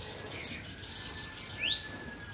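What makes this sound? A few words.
bird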